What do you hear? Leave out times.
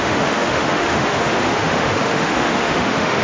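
Wind tunnel blowing at about 65 to 70 mph: a loud, steady rush of wind over a microphone held in the airstream, with low fluttering buffets.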